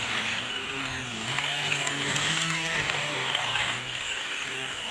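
Small electric motor of a model tram running, a steady buzzing hum over hiss, its pitch dipping and rising as the speed changes.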